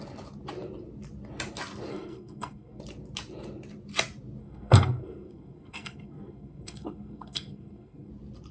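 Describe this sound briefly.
Small paper topping packet crinkling and tearing as it is bitten and pulled open by mouth and hand: scattered soft crackles and clicks.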